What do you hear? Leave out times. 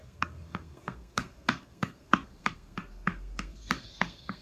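Reflex ball, a small ball on an elastic cord from a headband, punched over and over with bare fists.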